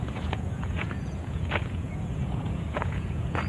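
Footsteps in flip-flops crunching on gravel, irregular steps about every half second to a second, over a steady low rumble.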